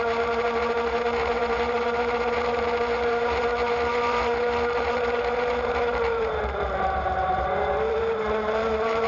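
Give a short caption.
Powerboat engine running at high speed, heard from on board over a steady rush of water and wind.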